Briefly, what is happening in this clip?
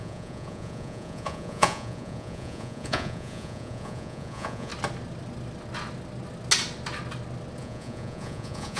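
Irregular clicks and knocks of small metal and plastic parts being handled: a tourniquet machine's wire connectors and solenoid valve block. They come a dozen or so times, a few sharper than the rest, over a steady low hum.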